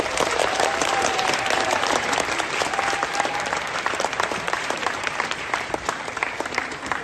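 Audience applauding, with a held cheer or two in the first few seconds; the clapping thins slightly near the end.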